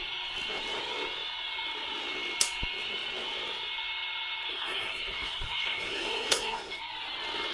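Honestly Cute battery-powered toy vacuum cleaner running, making a steady whir as it is pushed across carpet, with two sharp clicks partway through.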